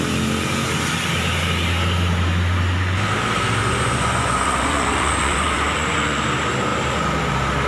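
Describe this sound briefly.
Heavy road traffic passing close by: the engines of trucks, cars, a bus and motorcycles, their pitch rising and falling as each one goes past.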